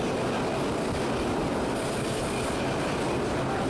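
Vintage IRT Lo-V subway car (built 1916–1925) under way, heard from inside the car: loud, steady running noise of wheels on rails.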